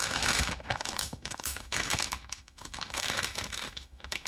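Wax melt packaging crinkling and rustling as it is handled, in a run of quick, irregular clicks and rustles.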